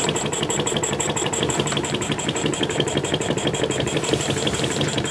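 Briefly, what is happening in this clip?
Inverted wig-wag model steam engine running on compressed air, ticking in an even rhythm.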